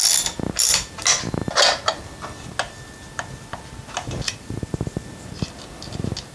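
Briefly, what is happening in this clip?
Metal valvetrain parts clicking and clinking as they are handled and fitted on a Porsche 912 cylinder head.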